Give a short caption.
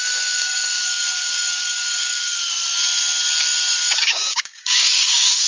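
Combi drill in a drill guide boring holes through 18 mm MDF: a steady motor whine that sags slightly in pitch as the bit cuts.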